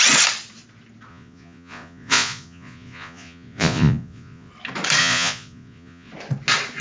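A power driver spinning out the top-cover bolts of a 1939 Ford transmission in several short bursts, the first and loudest lasting about a second.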